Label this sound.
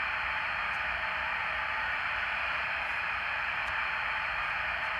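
television static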